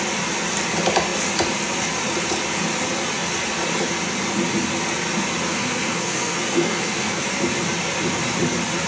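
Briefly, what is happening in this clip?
Steady rumbling background noise with a low hum and no speech, heard through a TV speaker that is being re-recorded by a camcorder.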